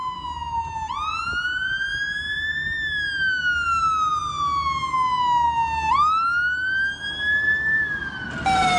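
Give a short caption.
Vehicle and road noise.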